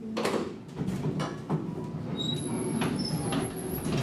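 Elevator car stopping and its steel sliding doors opening, with a sharp clunk about half a second in, then clanks and rattling, and a thin high squeal over the second half.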